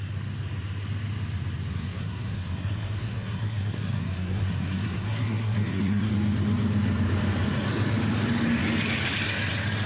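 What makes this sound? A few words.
train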